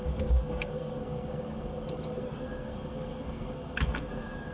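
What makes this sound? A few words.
computer mouse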